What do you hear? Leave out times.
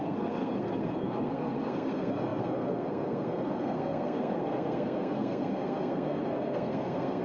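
MBTA subway trains running on the track, a steady rumble.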